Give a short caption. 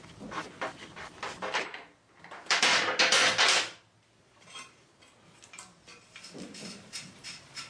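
Metal clinks, taps and scrapes of aluminium hose fittings, a union and tools being handled while braided oil-cooler hoses are fitted to a motorcycle engine.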